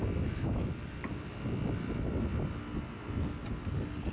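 Wind buffeting the microphone: a gusty, uneven low rumble. A couple of faint metallic clicks come from a hex key being handled at a service valve, and a faint steady hum comes in about three seconds in.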